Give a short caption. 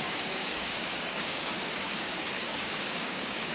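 Tiered waterfall.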